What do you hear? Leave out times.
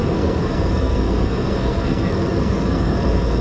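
Cessna 208 Grand Caravan's PT6A turboprop engine and propeller running steadily at low taxi power, heard from inside the cabin: a constant drone with a high whine on top.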